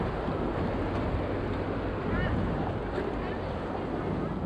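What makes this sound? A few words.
ocean surf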